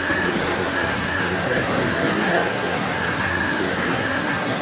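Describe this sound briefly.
Steady room noise: a continuous low hum with an even hiss over it, unchanging throughout.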